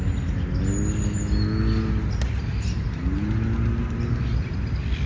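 Birds chirping with a few short, high notes in the first half, over a steady low rumble; low wavering calls come in twice.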